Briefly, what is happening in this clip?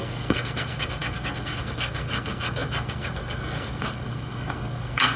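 Pencil lead scratching across paper in a run of short sketching strokes.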